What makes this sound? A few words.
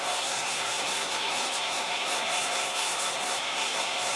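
spray gun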